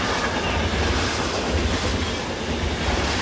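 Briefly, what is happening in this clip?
High-speed train running at speed: a steady low rumble with rushing noise.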